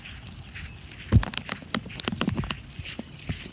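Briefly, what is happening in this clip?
Footsteps and phone-handling knocks as a person walks along carrying a phone.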